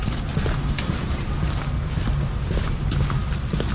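Footsteps walking on hard paving: irregular taps about twice a second over a low steady hum.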